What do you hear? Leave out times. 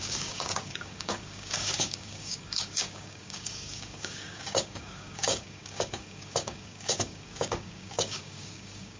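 Light clicks and taps of a clear acrylic stamp block and ink pad being handled.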